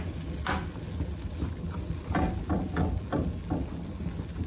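Metal spoon clinking and scraping in a white-coated frying pan as tomato paste is pushed about and stirred into melting butter, over a faint sizzle. There is one sharp clink near the start, then a run of several shorter clinks and scrapes about halfway through.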